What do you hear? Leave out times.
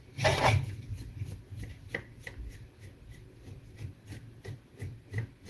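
Screwdriver turning out the screws that hold a small fan motor in its plastic housing.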